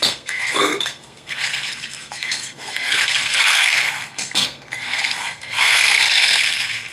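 Hand ratchet wrench clicking in runs on a Subaru transmission, with sharp metal clinks of tools and parts. The two longest ratcheting runs come in the second half.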